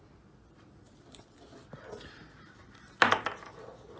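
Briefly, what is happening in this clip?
Sharp clicks and light clatter of small hard parts being handled and set down.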